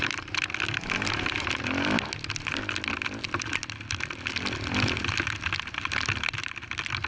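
Honda TRX450R quad's single-cylinder four-stroke engine running under load at speed, its pitch rising as it is revved up about one and a half seconds in and again about four and a half seconds in. Dense crackling from wind and rain buffeting the camera microphone runs through it.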